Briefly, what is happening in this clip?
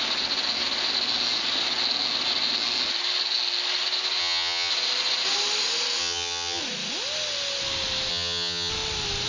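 Power tool running.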